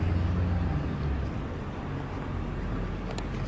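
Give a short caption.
Street traffic.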